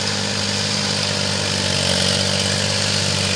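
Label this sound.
tractor engine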